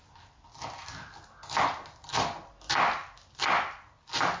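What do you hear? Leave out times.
Kitchen knife chopping fresh coriander on a cutting board.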